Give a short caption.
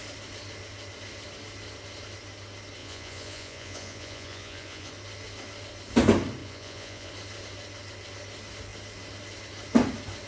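Steady low room hum, broken by a few short handling sounds from coloring markers and paper.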